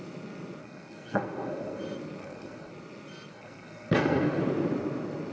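Fireworks going off in the distance: a sharp bang about a second in, then a much louder bang about four seconds in whose boom rumbles and fades over the next couple of seconds.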